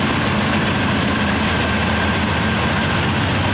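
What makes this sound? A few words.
freight train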